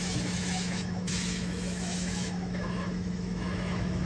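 Airless putty sprayer gun hissing as it sprays putty onto a wall. The spray cuts off about a second in, sprays again for just over a second, then stops, over a steady low hum. The gun is fitted with a large tip to lay on a thick coat.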